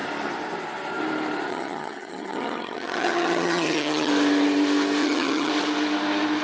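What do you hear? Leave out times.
Porsche 935 race cars' turbocharged flat-six engines at full throttle on track, the pitch climbing steadily through each gear and dropping sharply at every upshift, several times over as cars pass and pull away.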